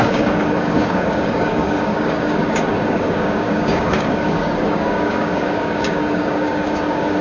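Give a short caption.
Tatra T6A5 tram heard from the driver's cab while running at speed: a steady running hum and rumble of motors and wheels on rails.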